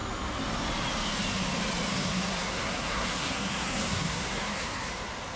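A train running through the station past the platform: a loud, steady rush of wheel and air noise that starts suddenly, with a faint falling whine.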